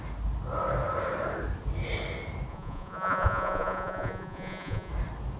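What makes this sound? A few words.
breathing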